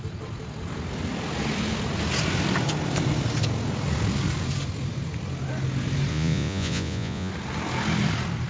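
Low rumble of road traffic swelling and fading, loudest in the middle and again near the end, with a few sharp clicks.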